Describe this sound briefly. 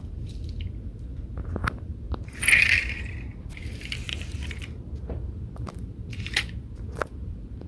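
Handling noise from plastic toy train wagons and the camera being moved about on a rug: scattered light clicks and a few short rustling scrapes.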